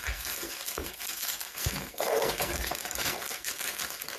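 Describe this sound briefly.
Clear plastic folder sleeve crinkling as a diamond painting is slid into it and pressed flat by hand.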